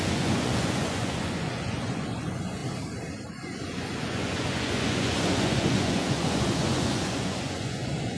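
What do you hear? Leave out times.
Sea surf breaking on the shore: a steady rushing wash that swells and eases in slow surges.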